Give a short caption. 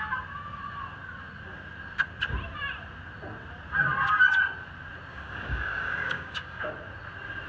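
Geese honking now and then in a show barn, over a steady background hum and faint distant voices.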